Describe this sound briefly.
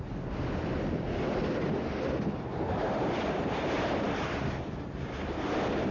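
Wind blowing in gusts.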